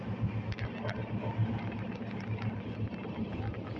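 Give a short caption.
Passenger train running along the track.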